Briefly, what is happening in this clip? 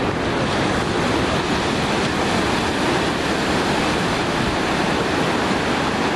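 Ocean surf breaking on a sandy beach: a steady, continuous wash of waves.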